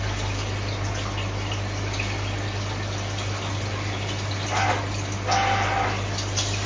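Marine reef aquarium's water circulation: water trickling and dripping over a steady low hum from the pump.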